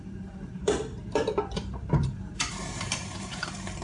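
Metal knocks and clinks as a spätzle press is handled and set on a cooking pot. About two and a half seconds in, a sudden hissing, rasping noise starts as the press is squeezed and dough begins to come through its holes.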